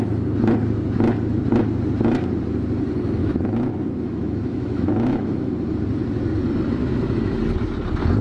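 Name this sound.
truck engine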